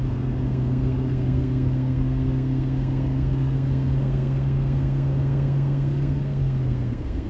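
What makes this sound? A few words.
car engine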